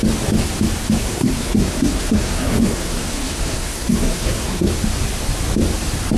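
Marker pen writing on a whiteboard: a string of short, soft taps and strokes, a few each second, as characters are written.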